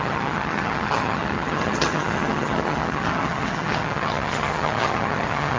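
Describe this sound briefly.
Steady outdoor street noise of passing road traffic.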